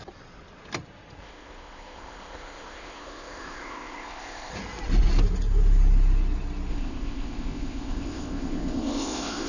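Audi A3 1.9 TDI diesel engine being started: a single click a couple of seconds before, then the starter cranks about halfway through and the engine catches, briefly louder, before settling into a steady idle.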